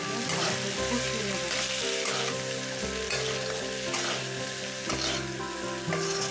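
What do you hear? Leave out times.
A metal spatula stirs boiled chickpeas and potato pieces frying in oil in a metal kadai.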